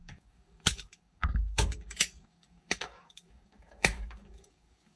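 Diagonal side cutters snipping and stripping thin automotive wires: a string of sharp, separate clicks, about half a dozen, two of them with a duller knock from handling.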